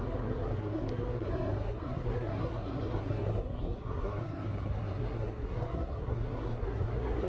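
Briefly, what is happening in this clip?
Motorcycle engine, a Kawasaki ER-5 parallel twin, heard on the ride with wind rushing over the microphone.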